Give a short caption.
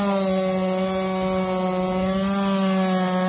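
Holzfforma G660 two-stroke chainsaw, a Stihl MS660 clone, running at steady high revs on a chainsaw mill, ripping lengthwise through an eastern red cedar log. Its pitch dips slightly now and then as the chain takes load.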